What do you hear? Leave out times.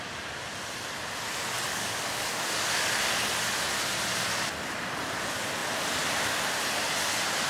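Road traffic on a wet road: a steady hiss of tyres on rain-soaked asphalt that swells and fades as cars pass.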